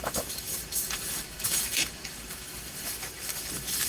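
Hands handling a plastic CD jewel case: a few light clicks and taps, then one sharp plastic click about two seconds in, with faint handling noise as the paper booklet is taken out.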